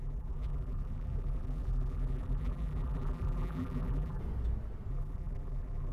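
A lorry's diesel engine and running noise heard from inside the cab, a steady low rumble.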